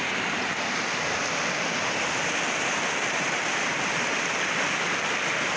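Waterfall cascade: shallow water rushing steadily down a sloping rock slab.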